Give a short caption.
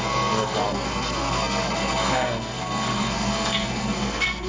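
Steady droning hum of mechanical-room equipment.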